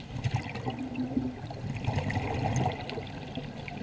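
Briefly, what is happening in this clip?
Scuba diver breathing through a regulator, recorded underwater.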